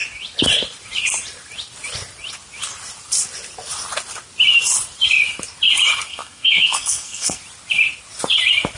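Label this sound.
bird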